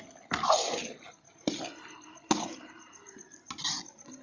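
A long metal spatula stirring cooking carrot halwa in a large karahi: wet squelching of the mixture, with about six sharp scrapes and knocks against the pan at irregular intervals.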